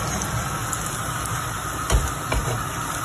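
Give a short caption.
Hot oil sizzling steadily in a wok as fried tapioca vadas are lifted out with a wire spider strainer.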